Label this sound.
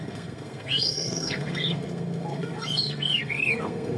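children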